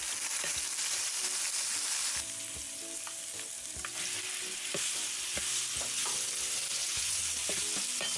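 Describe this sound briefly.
Chopped onion and raw chicken pieces sizzling and frying in a hot carbon-steel wok.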